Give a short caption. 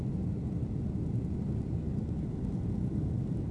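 Cabin noise of a Boeing 747-400 climbing after take-off, heard from a window seat over the wing: a steady, low roar of its four turbofan engines and rushing air, with no change in level.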